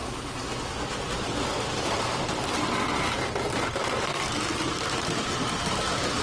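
Model trains running on the layout track: a faint mechanical rattle of wheels and motors that builds about one and a half seconds in, with a few sharp clacks about three and a half seconds in.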